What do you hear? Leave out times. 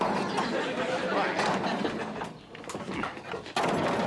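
A long steel car exhaust pipe and muffler clanking and scraping as it is wrestled loose and hauled onto a workbench.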